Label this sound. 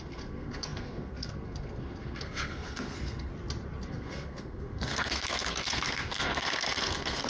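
plastic bag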